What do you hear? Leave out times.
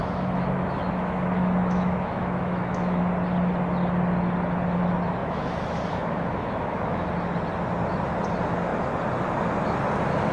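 A vehicle engine running steadily: a low, even hum over a constant hiss.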